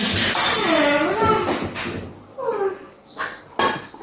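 Spoon scraping and clinking against a rice bowl while eating, with a couple of short gliding hums between bites and a sharp clink just before the end.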